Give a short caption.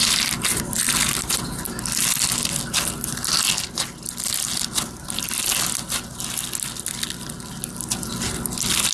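Blue bead-filled slime being squeezed, pressed and stretched by hand, giving a dense, irregular crunchy crackling as the beads pop and rub against each other.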